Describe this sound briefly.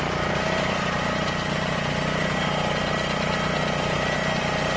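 Walk-behind paddy reaper's engine running.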